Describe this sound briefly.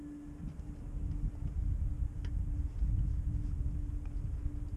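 Wind buffeting the microphone while riding an old fixed-grip double chairlift, over a steady low hum from the running lift that drops out now and then.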